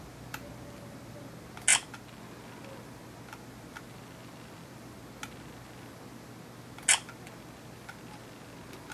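Sony DSC-HX50V compact camera's shutter sound as two pictures are taken, two sharp clicks about five seconds apart, with faint ticks of button presses and handling between.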